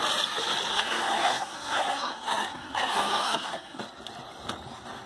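Radio-controlled trophy trucks running on a dirt track: a series of rushing bursts of tyre-on-dirt and drive noise, with a couple of sharp knocks about four seconds in.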